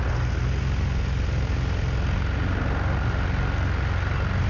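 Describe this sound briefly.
Paramotor engine and propeller running steadily.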